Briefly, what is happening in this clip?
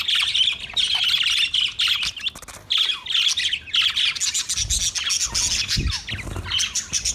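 A flock of budgerigars chattering, with a dense stream of quick, high chirps and squawks.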